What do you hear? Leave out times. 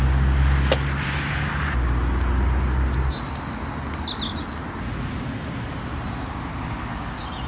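Road traffic running steadily around the roundabout.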